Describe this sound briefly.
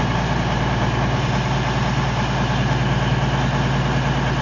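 CrossCountry Voyager diesel multiple unit's underfloor diesel engines running steadily at a station platform.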